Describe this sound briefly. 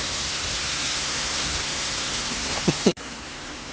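Steady outdoor wind noise, a hiss with a low rumble.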